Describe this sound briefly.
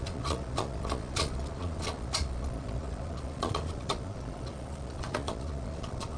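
Irregular light metallic clicks and taps of hands and fingers working at the blade arbor of a Makita slide miter saw, as the broken blade bolt is worked loose.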